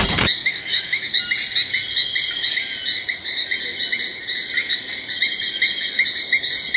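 Rainforest insects chirping: one call repeating steadily about four times a second, with a fainter, very high-pitched pulsing insect joining near the end. A short burst of noise at the very start.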